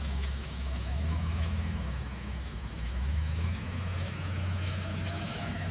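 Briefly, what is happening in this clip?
Steady outdoor background noise: an even high-pitched hiss over a low rumble, with a few faint clicks.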